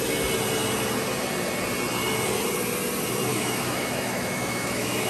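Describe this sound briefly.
Lindhaus Diamante upright vacuum cleaner running steadily as it is pushed over carpet, an even whir of motor and airflow.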